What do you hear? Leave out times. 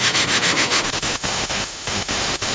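A short spray of water hissing onto a cast aluminium engine head cover.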